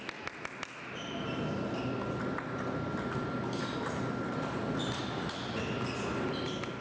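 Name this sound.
table tennis ball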